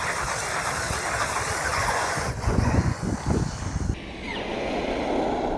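Traxxas X-Maxx brushless-electric RC monster truck driving over gravel: a loud, dense rushing of tyres and drivetrain on loose stones, with some crunching thuds about halfway through.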